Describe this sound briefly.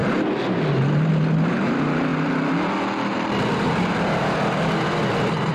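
Monster truck engine revving hard, its pitch climbing and falling several times as the throttle is worked.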